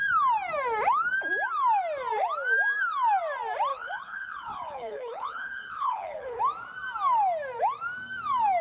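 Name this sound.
police siren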